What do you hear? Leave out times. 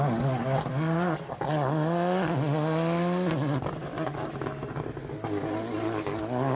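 Volkswagen Polo R5 rally car engine accelerating hard through the gears. The pitch climbs steadily in each gear and drops sharply at three upshifts.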